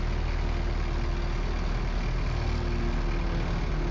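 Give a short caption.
A heavy diesel engine running steadily, heard from inside the machine's cab.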